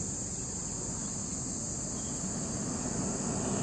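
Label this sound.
engine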